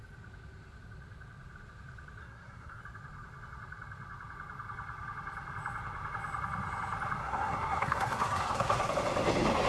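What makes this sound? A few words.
train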